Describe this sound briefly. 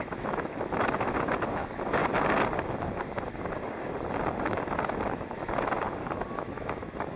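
Wind rushing over the microphone of a moving skater, mixed with inline skate wheels rolling on asphalt. The rushing noise swells and eases irregularly.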